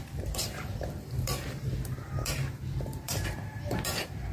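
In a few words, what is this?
spatula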